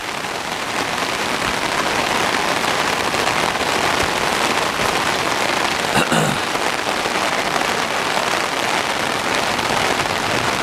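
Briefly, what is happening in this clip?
Heavy rain falling steadily and hitting an umbrella close overhead.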